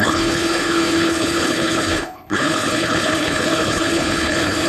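Electric food processor's motor running at a steady pitch, grinding minced mutton with spices, herbs and bread into kebab mixture. It cuts out for a moment a little over two seconds in, then starts again.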